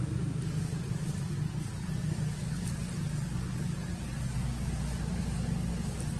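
A steady low engine rumble, like a motor vehicle idling or running nearby, with no sudden sounds standing out.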